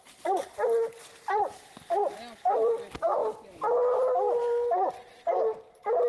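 Coonhounds barking in short, quick, repeated barks, about two a second, broken twice by a long drawn-out howled note.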